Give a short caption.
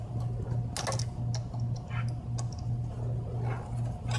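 Hose clamp pliers and a spring clamp on a rubber low-pressure fuel line: scattered small clicks and metallic ticks.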